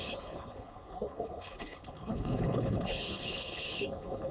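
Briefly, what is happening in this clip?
Scuba diver breathing through a regulator underwater: a hiss with each inhalation, alternating with the low rumble of exhaled bubbles.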